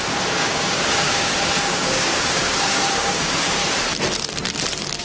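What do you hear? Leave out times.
Hurricane wind and driving rain: a loud, dense, steady roar of gusting wind and rain buffeting the microphone.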